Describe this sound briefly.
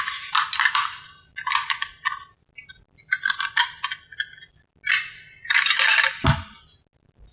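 Small plastic toy pieces and their packaging being handled.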